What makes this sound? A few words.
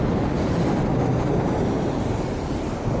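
wind noise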